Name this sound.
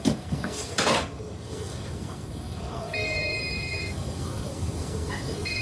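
telephone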